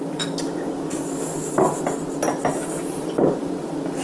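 Clam juice poured from a glass bottle into small glass shot glasses, with several short clinks and knocks of glass on glass and on the table; the loudest knock comes a little over three seconds in.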